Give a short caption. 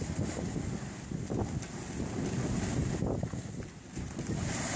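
Wind buffeting the microphone over water rushing and splashing along the hull of a sailboat heeled under sail.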